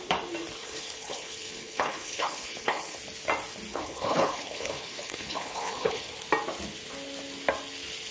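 Wooden spatula scraping and stirring sliced button mushrooms in an enamelled skillet, in irregular strokes. Under it the garlic butter keeps up a steady sizzle from the pan's leftover heat, with the stove already off.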